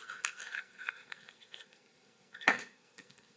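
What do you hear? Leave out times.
Small plastic surprise-egg capsule and paper leaflet being handled: light clicks and paper rustles.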